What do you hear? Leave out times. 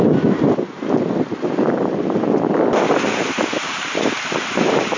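Wind gusting against the microphone in irregular low rumbles.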